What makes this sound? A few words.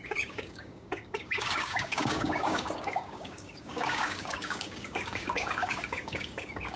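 duckling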